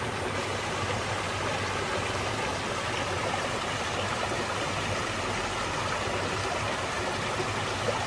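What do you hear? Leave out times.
Shallow creek running over a low rock ledge in many small cascades: a steady, even rush of water.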